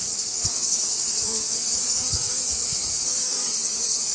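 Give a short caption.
A steady, high, even shrilling of insects fills the background, with a faint lower buzz of honeybees around the open hive frame under it.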